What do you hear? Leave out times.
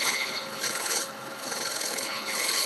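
Wood lathe turning a wooden blank while a hand-held turning chisel cuts it. A scraping, shaving hiss comes in many short passes as the tool is pushed in and drawn back, over the steady hum of the running lathe.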